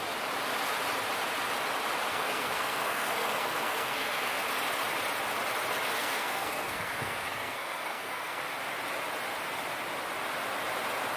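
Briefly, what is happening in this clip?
Heavy rain falling steadily in a dense, even hiss.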